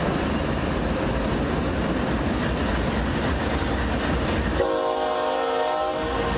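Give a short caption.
Union Pacific freight train's diesel locomotives passing close by with a continuous heavy rumble and wheel noise on the rails.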